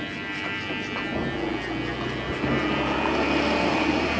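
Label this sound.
hair clipper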